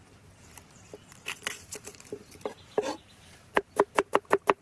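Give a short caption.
Knife chopping on a cutting board: a few scattered taps.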